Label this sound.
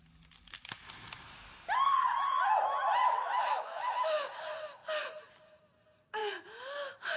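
woman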